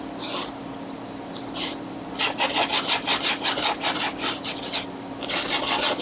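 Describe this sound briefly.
Paintbrush scrubbing oil paint back and forth on textured canvas. A few soft swishes come first.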